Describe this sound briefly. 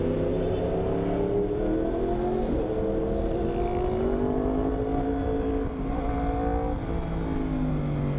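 2021 Yamaha R1's crossplane inline-four on a loud aftermarket exhaust, accelerating through the gears.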